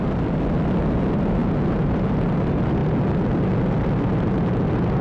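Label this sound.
rocket engine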